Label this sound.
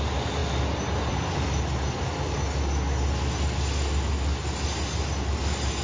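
diesel train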